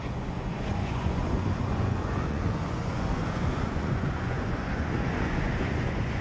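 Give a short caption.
Honda Grom's single-cylinder four-stroke engine at race pace, revving up and down through the corners.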